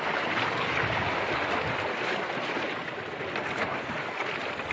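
Steady splashing and sloshing of sea water, with the rustle of a wet fishing net being hauled and sorted by hand.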